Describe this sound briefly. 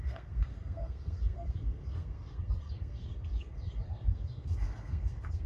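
Birds calling.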